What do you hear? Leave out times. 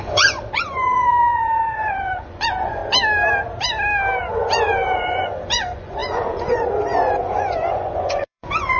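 Pinscher puppy whining and crying for its absent mother.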